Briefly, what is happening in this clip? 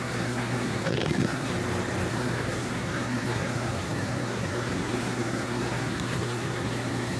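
Steady low hum with faint water bubbling from running aquarium equipment.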